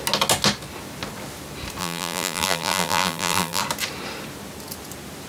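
Light, quick clicks and taps from a small Phillips screwdriver and screws on a laptop's plastic base panel as its screws are undone. The clicks come in a short cluster at the start and another around the middle.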